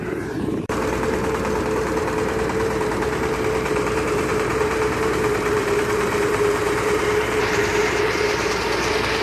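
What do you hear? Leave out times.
A rice thresher running, its small single-cylinder diesel engine driving the threshing drum with a steady whine. Bundles of rice stalks are being fed into the drum.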